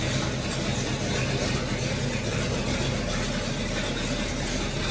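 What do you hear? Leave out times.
Chevrolet 348 V8 in a 1937 Ford hot rod pickup idling steadily through short open headers while warming up.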